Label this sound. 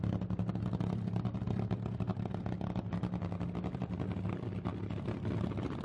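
drag car engine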